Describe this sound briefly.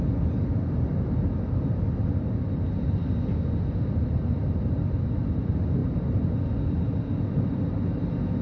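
Cabin noise of an Airbus A320-200 climbing just after takeoff: a steady, low drone of jet engines and airflow, heard from inside the cabin beside the engine.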